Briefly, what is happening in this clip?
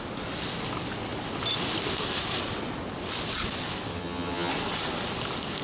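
African elephant feeding at close range: irregular rustling and tearing of grass and leafy twigs as its trunk pulls up vegetation.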